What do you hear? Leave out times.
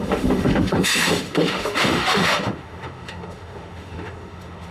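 Goats moving about: a run of knocks and scuffs.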